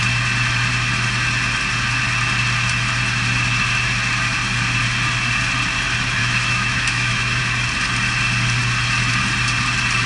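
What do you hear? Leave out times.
A fish stocking truck's engine idling steadily: an even, low hum that does not change.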